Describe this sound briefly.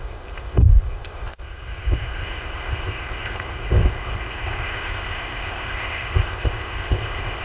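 Kayak paddling on a lake.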